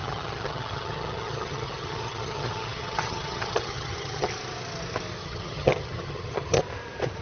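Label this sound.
vehicle engine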